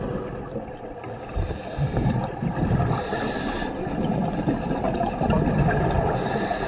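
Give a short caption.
Scuba diver breathing through a regulator underwater.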